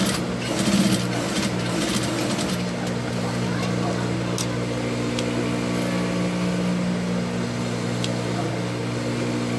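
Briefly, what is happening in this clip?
Industrial sewing machine with its motor giving a steady low hum.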